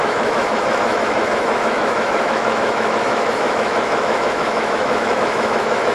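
Diesel locomotive engine idling steadily.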